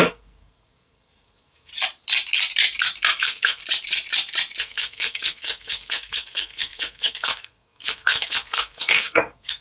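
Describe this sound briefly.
A deck of tarot cards being shuffled by hand: a short flurry of card snaps.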